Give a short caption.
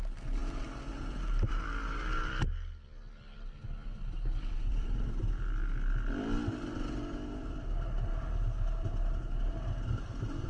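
Off-road motorcycle engine under load, revving up and down again and again as the rider works through the course, with a heavy low rumble beneath it.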